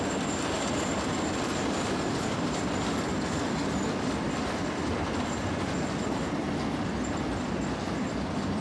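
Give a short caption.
Narrow-gauge steam train passing close by.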